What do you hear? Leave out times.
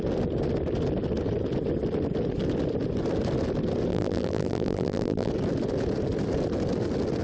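Motorcycle running at a steady cruising speed of about 80 km/h, its engine sound mixed with a steady rush of wind on the microphone.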